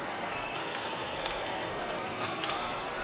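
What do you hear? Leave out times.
A steady rumbling roar fills the street, with a siren wailing over it.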